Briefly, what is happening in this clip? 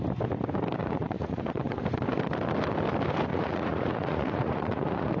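Wind rushing and buffeting the microphone at a moving car's side window, over a steady low road rumble.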